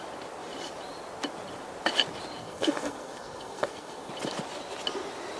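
Scattered light clinks and knocks as a steel frame-saw blade and its carved wooden arms are handled and set in place, the loudest a quick double clink about two seconds in. Some of the clinks leave a short metallic ring.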